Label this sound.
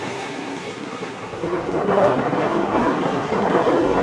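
wind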